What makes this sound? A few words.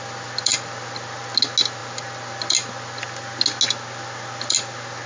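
clock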